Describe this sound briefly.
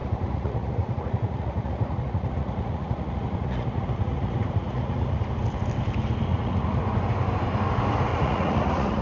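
Small step-through motorbike engine idling close by, a fast low pulsing rumble.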